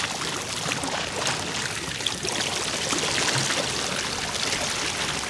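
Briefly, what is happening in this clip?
Shallow mountain creek rushing over rocks: a steady, unbroken rush of water.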